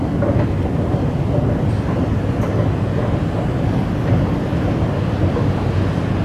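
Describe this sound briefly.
Steady low rumble of an underground MRT station, heard while riding an escalator up.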